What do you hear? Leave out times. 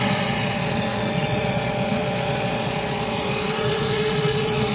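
Electric Esky CP X RC helicopter's motor and rotor whining as it flies.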